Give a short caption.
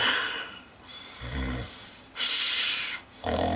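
A man snoring.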